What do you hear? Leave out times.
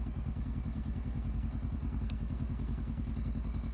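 Honda CMX500 Rebel's parallel-twin engine idling in neutral.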